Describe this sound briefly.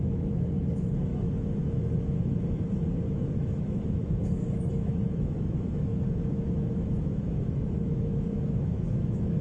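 Cabin noise of an Airbus A320neo on its descent, heard from a window seat beside the engine: a steady rush of airflow and engine drone with a constant hum-like tone running through it.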